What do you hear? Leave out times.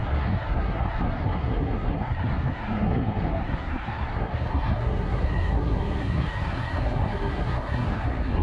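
Steady rush of wind and road noise from a road bike moving at race speed.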